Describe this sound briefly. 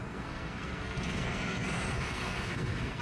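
Road and traffic noise heard from a moving motorcycle.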